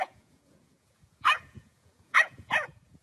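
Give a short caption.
Bulldog puppy barking: about six short, high yaps, spaced unevenly.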